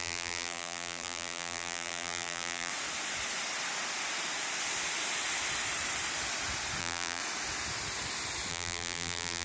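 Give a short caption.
Steady rushing of a waterfall and the shallow rocky stream below it, an even hiss of falling and running water, with irregular low buffeting on the microphone.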